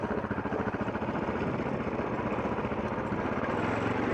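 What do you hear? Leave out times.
KTM 640 Adventure's single-cylinder engine running steadily as the motorcycle climbs a rough gravel mountain track.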